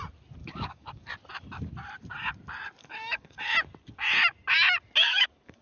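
A chicken squawking as it flees: a run of short, sharp clucks, then three loud squawks near the end.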